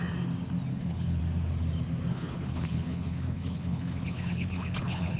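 Footsteps on grass and soil over a steady low mechanical hum, with a short rapid run of about eight ticks a little past three and a half seconds in.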